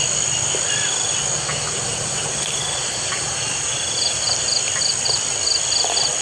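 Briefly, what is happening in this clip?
Night-time chorus of crickets and other insects: a steady high trill.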